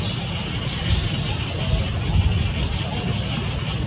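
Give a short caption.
Outdoor ambience: small birds chirping in short, high, scattered calls over a low steady rumble.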